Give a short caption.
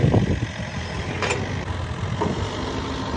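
Heavy machine's diesel engine running.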